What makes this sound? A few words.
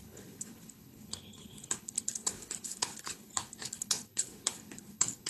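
bangles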